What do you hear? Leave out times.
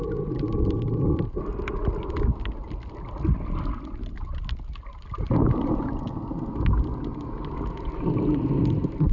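Water gurgling and sloshing around a phone held underwater, with many scattered clicks and pops.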